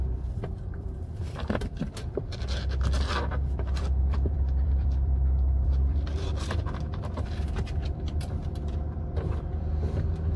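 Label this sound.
car interior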